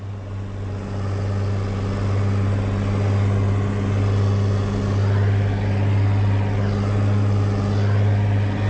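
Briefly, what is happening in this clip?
Massey Ferguson 6180 tractor's straight-piped diesel engine running steadily under mowing load, heard from inside the cab.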